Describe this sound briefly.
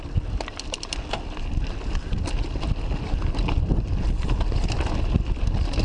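Mountain bike descending a rocky dirt trail at speed: heavy wind rumble on the microphone, with tyres crunching over gravel and sharp knocks and rattles from the bike as it hits stones.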